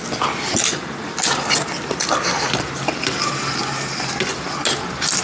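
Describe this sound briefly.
Eating with the hands: quiet chewing and mouth sounds, with scattered short clicks and taps as fingers mix rice and curry on steel plates and a steel bowl is tipped against a plate.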